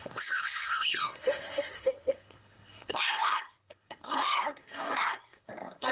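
Seven-week-old Jack Russell–pug cross puppy barking at a squeaky toy: a long high wavering squeak about half a second in, a short low growl, then four sharp barks in the second half.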